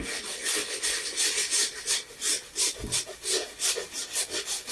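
Bristle brush scrubbing oil paint onto a stretched canvas: a quick series of short, rasping strokes, about four a second.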